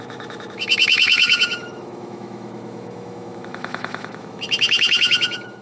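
A pet bird's chirping calls layered from many copies of the same clip playing at once, giving a dense, rapidly pulsing chatter. Two loud bursts come about a second in and near the end, with a fainter one between, over a steady low hum.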